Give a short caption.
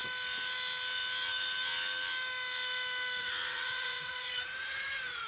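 Dremel rotary tool with a metal grinding wheel spinning up to a steady high whine and grinding the edge of a lawnmower blade with a hiss.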